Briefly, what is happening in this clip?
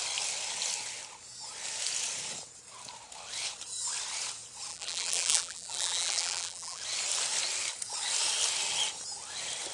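Electric RC monster truck (HPI Wheely King) churning through mud: a high-pitched motor and gear whine in repeated throttle surges, with wet mud and water slopping under the tires.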